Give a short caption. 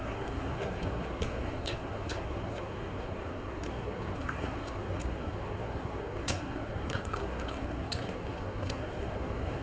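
Close-miked eating sounds of rice and mutton curry eaten by hand: scattered sharp, wet mouth and finger clicks at irregular intervals over a faint steady hum.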